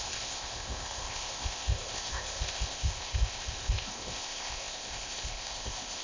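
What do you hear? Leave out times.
Burger patties and butter sizzling steadily on a hot Blackstone flat-top griddle, with a few light knocks scattered through.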